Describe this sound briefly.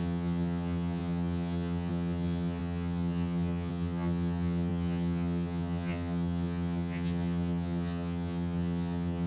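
A steady, droning machine hum that holds several fixed pitches without change, with faint small clicks now and then.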